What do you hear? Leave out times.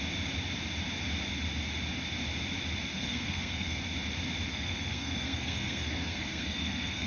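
The magniX magni500 all-electric motor and propeller of a DHC-2 Beaver floatplane in steady flight, running at a constant setting with a high-pitched whine over the rush of wind past the wing.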